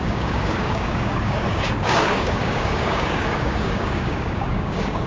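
Small harbour waves lapping and splashing against a concrete quay wall, a steady wash of water with one louder splash about two seconds in.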